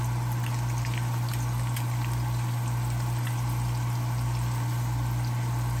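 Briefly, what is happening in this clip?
Yukon potato chunks frying in oil in a nonstick skillet, a steady sizzle with a few sharp clicks of the spatula against the pan. Under it runs a loud, steady low hum.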